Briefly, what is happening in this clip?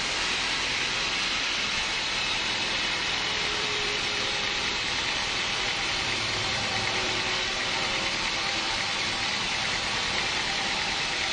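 Band sawmill blade cutting lengthwise through a teak log: a steady, even hiss of sawing.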